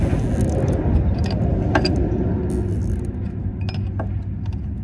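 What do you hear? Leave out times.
Open-end wrench clicking and clinking against brass hose fittings as new transmission splitter air lines are tightened, over a steady low hum.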